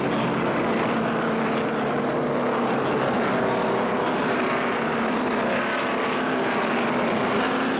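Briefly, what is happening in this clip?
A pack of NASCAR Sprint Cup stock cars racing past at speed, their V8 engines a loud, continuous din of overlapping engine notes rising and falling as cars go by.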